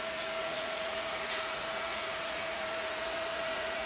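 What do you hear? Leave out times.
Steady whirring hiss of a ventilation fan running, with one constant hum-tone over it and no change throughout.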